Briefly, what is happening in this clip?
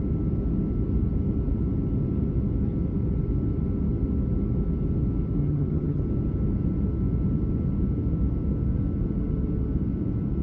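Steady cabin noise inside a Boeing 737 in flight: a constant rumble of engine and airflow noise, with a faint steady hum over it.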